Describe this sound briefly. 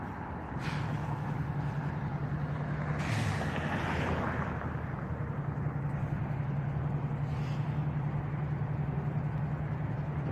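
Diesel locomotive idling in a rail yard: a steady low drone.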